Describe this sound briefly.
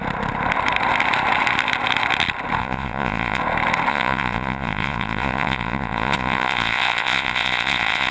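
Twin Mercury OptiMax two-stroke outboard motors running at high speed on a racing powerboat, heard right behind the engines with wind and water spray rushing past.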